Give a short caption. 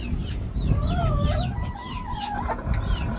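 Chickens clucking and peeping.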